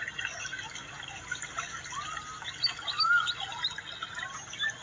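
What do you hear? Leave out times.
Many birds chirping and calling at once in a dawn-chorus-like tangle of short rising and falling notes. Bursts of fast trilling come and go several times.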